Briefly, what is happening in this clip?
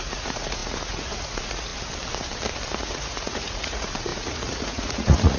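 Steady rain falling, an even hiss dotted with the ticks of individual drops.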